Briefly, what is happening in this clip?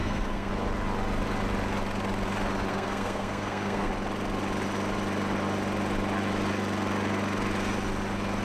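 Fairchild Swearingen Metroliner's twin Garrett TPE331 turboprops running at taxi power: a loud, steady propeller hum and engine whine.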